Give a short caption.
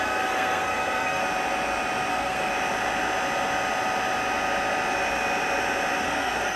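Craft embossing heat gun blowing steadily, a fan hum with a constant whine, as it melts copper embossing powder on cardstock.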